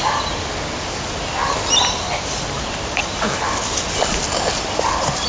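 A small dog collapsing in a fainting fit brought on by heart disease (cardiac syncope): light scuffling and scattered clicks in dry grass, with a few faint short whines.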